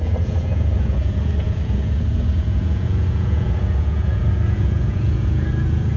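Vehicle engine idling close to the microphone: a steady, loud low rumble.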